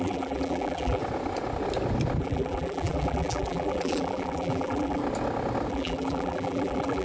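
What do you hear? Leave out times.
Handling noise from a disassembled orbital sander's plastic motor housing and brush-holder parts.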